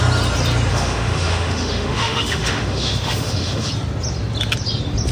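Steady low outdoor rumble, with a few light knocks and rustles in the second half as a car seat is pushed into a hatchback's boot, and some short high chirps.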